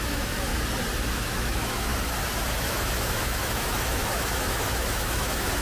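Steady rushing of water pouring down the walls of a 9/11 Memorial reflecting pool, an even, unbroken waterfall sound.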